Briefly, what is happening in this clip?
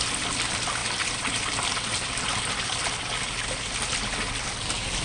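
Clear mountain valley water flowing and trickling steadily.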